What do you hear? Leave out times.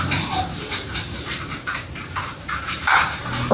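A thin stick stirring a wet mixture of soil, glue and water in a small plastic tray.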